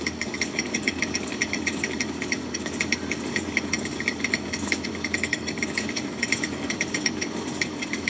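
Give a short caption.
Two-stroke kart engine idling with a steady, fast rattle.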